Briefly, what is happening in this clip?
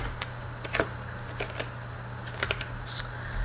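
A series of irregular light clicks and taps, with a steady low hum underneath.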